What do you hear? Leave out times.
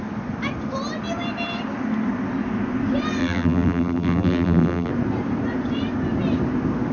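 Jet engines of a Boeing 777-300ER spooling up to takeoff thrust, as the airliner accelerates down the runway.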